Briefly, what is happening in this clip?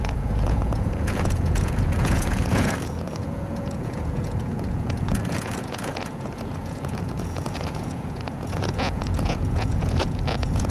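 Road and engine noise heard inside a moving taxi's cabin.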